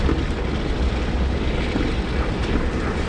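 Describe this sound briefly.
Suzuki Jimny heard from inside the cab, driving slowly along a rutted dirt track. Its engine and tyres make a steady low drone, with scattered knocks and rattles as it bumps over the ruts.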